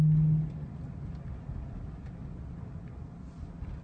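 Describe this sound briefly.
Chevy 5.3L V8 with a cold air intake, heard from inside the cab while driving: a steady low rumble at cruise, broken by bursts of acceleration in which the intake roar swells and the engine note rises in pitch.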